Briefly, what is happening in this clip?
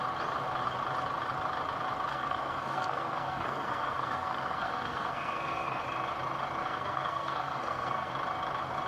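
Kominato Railway KiHa 200 diesel railcar running past.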